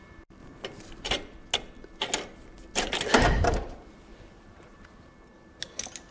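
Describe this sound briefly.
Metal clicking and clattering of hand tools and parts while a carburetor is unbolted from an old engine: irregular clicks and knocks.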